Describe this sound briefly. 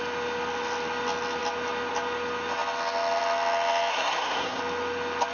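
Wood lathe switched on, its motor humming steadily while a turning gouge cuts into a spinning heart-shaped cherry blank with a hissing, scraping noise.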